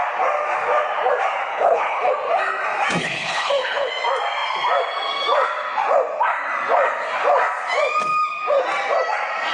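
Many flyball dogs barking and yipping over and over, several barks a second, with people's voices underneath. A single sharp bang sounds about three seconds in.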